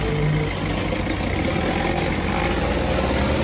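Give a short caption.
Diesel tractor engines, a Sonalika DI 50 three-cylinder and the rival tractor chained to it, running at full throttle under heavy load in a tug of war.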